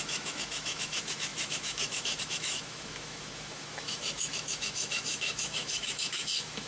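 Copper contact of a brake light switch plunger scraped back and forth on a diamond sharpening plate, in quick even strokes of about six a second. There are two runs of strokes with a pause of about a second between them. The filing grinds down the arc-burnt, pitted contact.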